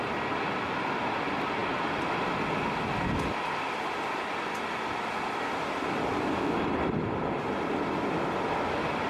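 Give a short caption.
Jet engines of a Boeing 777 heard at a distance as it rolls along a waterlogged runway, mixed with a steady rush of heavy rain and gusting wind.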